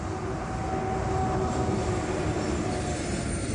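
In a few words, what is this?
freight train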